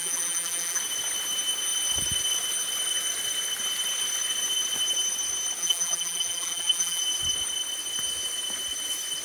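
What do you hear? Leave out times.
Steady, high-pitched drone of insects, several pitches held unbroken over a soft hiss, with a few short low thumps.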